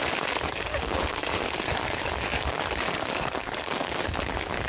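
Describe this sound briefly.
Steady rain falling on open ground, a continuous even hiss.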